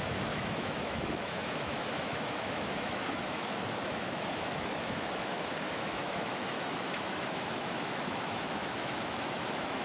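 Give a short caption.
Steady loud rush of fast-flowing muddy floodwater, an even churning noise without a break.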